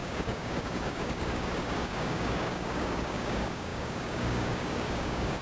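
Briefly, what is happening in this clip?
Loud, steady rushing of wind over the microphone of an onboard camera on a Multiplex EasyStar 2 RC plane in flight, with a few brief dips.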